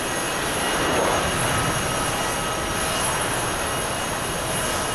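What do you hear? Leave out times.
Twin-engine Airbus A330 jet airliner on its takeoff roll.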